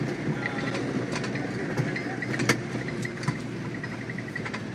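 Land Rover Defender driving along, heard from inside the back: steady engine and road noise with the body and load rattling and knocking, one louder knock about two and a half seconds in.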